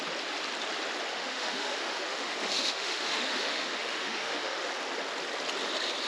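South Platte River current flowing steadily, an even rush of moving water.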